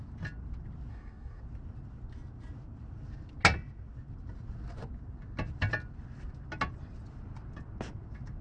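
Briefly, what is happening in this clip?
Sharp metal clinks and knocks at irregular intervals, a few with a brief ring, as hand tools and the CV axle's metal parts are handled at the front steering knuckle. A steady low rumble runs underneath.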